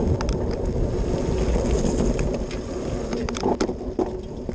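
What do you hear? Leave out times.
Cyclocross bike ridden at race speed: wind rushing over the microphone and knobby tyres running, first with a steadier hum on pavement.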